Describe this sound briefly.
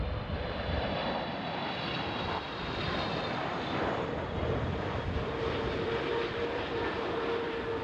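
Turbofan engines of a Boeing 777 airliner on short final passing close by: a loud roar with a high whine, fading as the jet goes down the runway.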